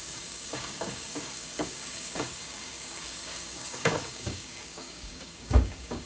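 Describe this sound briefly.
Fried rice sizzling in a stainless steel sauté pan.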